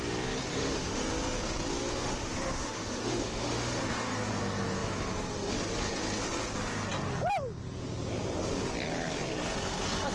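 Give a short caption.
Sport quad's engine running hard at speed, revving up and down, amid other dirt bikes and quads revving in a group ride.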